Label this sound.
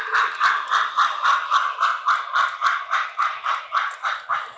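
bell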